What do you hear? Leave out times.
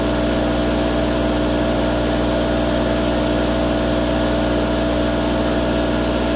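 Aquarium water pump and filtration running: a steady electric hum with an even hiss behind it.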